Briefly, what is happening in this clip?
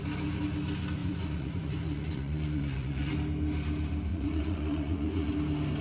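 Engine of a tow-behind wood chipper running steadily, a constant low engine hum.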